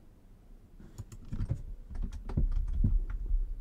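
Typing on a computer keyboard: a quick, irregular run of key clicks starting about a second in.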